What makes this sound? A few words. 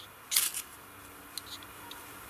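ferro rod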